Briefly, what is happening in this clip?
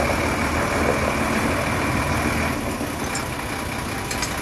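Diesel engine of a Thaco Auman dump truck running at low revs as the truck moves off slowly.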